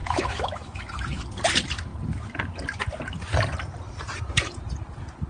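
Shallow water in an inflatable paddling pool sloshing and dripping as a child wades and steps out, with a few small plinks of water drops.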